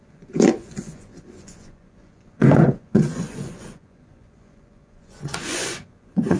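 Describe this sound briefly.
Plastic water dispenser and a perforated placemat being set down and handled on a marble tabletop: a series of knocks and clunks.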